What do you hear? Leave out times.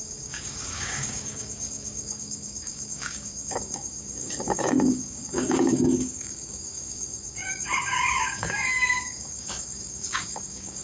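Crickets chirring steadily.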